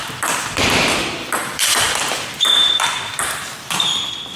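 Table tennis ball being struck by rackets and bouncing on the table in a rally: a fast run of sharp clicks, a few a second, echoing in a large hall. Two short high squeaks come about halfway and near the end.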